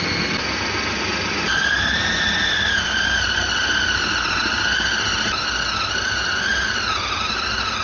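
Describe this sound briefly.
A few clicks and knocks.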